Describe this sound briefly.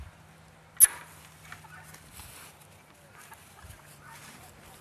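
Bantam chickens clucking and calling faintly, with a few sharp clicks and knocks scattered through.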